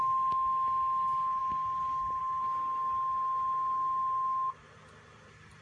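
Emergency Alert System warning tone, the single 1050 Hz alert tone of NOAA Weather Radio, announcing a severe thunderstorm warning. It is one steady, loud beep held for about four and a half seconds, then it cuts off suddenly.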